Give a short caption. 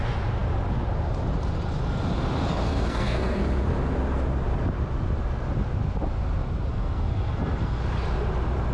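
Motorcycle engine running steadily while riding through town traffic, with road noise.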